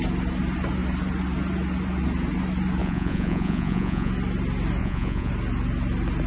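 A steady low mechanical hum that holds unchanged throughout, with no separate events.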